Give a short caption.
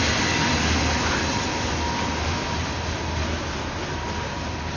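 Freight cars of a long mixed freight train rolling past close by: a steady rumble of steel wheels with a rapid clickety-clack over the rail joints.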